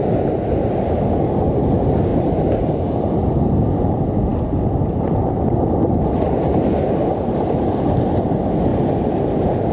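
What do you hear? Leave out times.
Big surf breaking on the beach, mixed with wind buffeting the microphone: a loud, steady rushing noise without a break.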